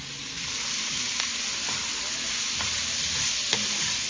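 Chopped carrots, onions, celery and peppers sizzling as they sauté in a hot pot. The sizzle grows louder in the first second, and a few light clicks sound as the vegetables are stirred.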